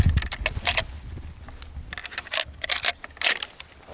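A run of light metallic clicks and jangles as a Swiss K31 straight-pull rifle and its sling are handled, with rustling handling noise in the first second as the shooter settles into a firing position.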